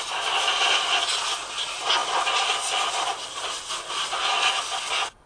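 Compressed-air blow gun hissing loudly as it blasts dirt away from around the thermostat housing. It starts just after the beginning and cuts off sharply about five seconds in.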